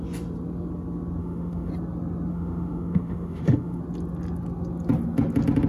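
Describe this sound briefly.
Glass lid of a Crock-Pot slow cooker handled and lifted off the crock: a couple of light knocks.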